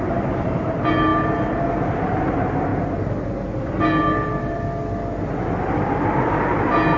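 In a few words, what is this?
bell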